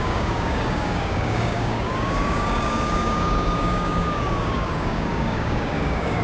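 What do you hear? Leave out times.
Wailing emergency-vehicle siren rising quickly, holding.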